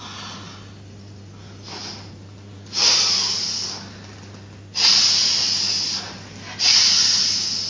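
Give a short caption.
A person's loud, forced breathing: about seven hissing breaths in a row, each starting sharply and tailing off.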